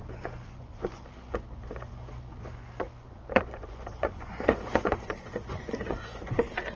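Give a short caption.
Irregular footsteps and scattered knocks and clicks from walking through a derelict building, over a steady low hum.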